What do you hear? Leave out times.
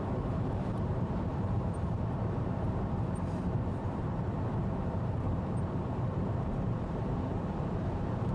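Steady road and engine noise inside a car cruising at highway speed.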